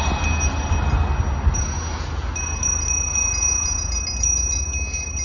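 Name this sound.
chime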